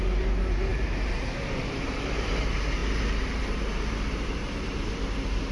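Diesel engine of a large coach bus running as it drives slowly past at close range, a loud, steady low rumble.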